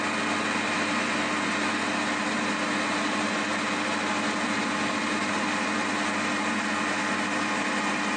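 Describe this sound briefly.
MAHO MH 700 C CNC universal milling machine running under power: a steady mechanical hum with several steady whining tones, a few of which drop out or shift in pitch along the way.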